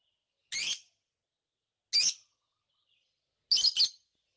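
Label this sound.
lovebird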